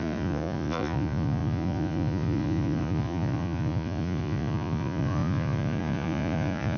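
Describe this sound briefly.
Komatsu PC70 hydraulic excavator's diesel engine running steadily as it digs a ditch.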